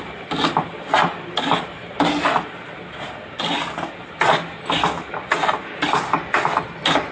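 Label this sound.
spoon scraping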